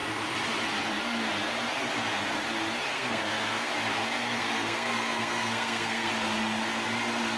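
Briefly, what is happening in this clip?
Shark Navigator Lift-Away Deluxe upright vacuum cleaner running steadily while vacuuming a rug, its motor hum wavering slightly in pitch.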